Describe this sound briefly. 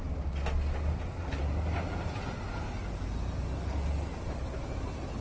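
Heavy diesel machinery running with a steady low rumble, its engine pitch rising and falling at times, and a few scattered clanks.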